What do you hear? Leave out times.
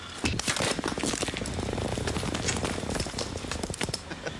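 A heavy ball rolling over asphalt: a steady low rumble peppered with many small clicks and knocks.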